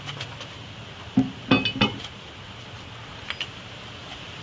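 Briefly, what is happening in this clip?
Steel hitch-mounted rack clinking and clanking against the trailer hitch receiver as it is handled and fitted: scattered metal knocks.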